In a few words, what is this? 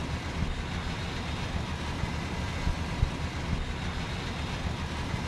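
water blaster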